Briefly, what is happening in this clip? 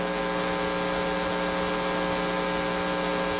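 Steady electrical mains hum in the audio feed: several unchanging tones over a constant low buzz.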